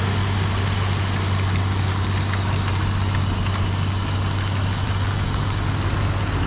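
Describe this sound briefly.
John Deere 4640's turbocharged 7.6-litre six-cylinder diesel running steadily under load, pulling and driving a manure spreader as it spreads.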